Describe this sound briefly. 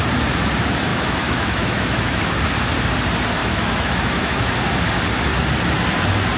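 Steady background noise of a busy city street: many passers-by talking and traffic running, with no single sound standing out.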